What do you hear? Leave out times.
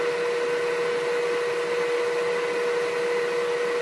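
Steady machine hum with one strong constant tone, like a fan or small motor running in the room.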